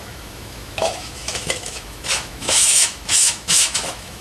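Plastic cups handled against paper and paint-covered foam plates: a few light knocks, then four short rubbing scrapes in the second half.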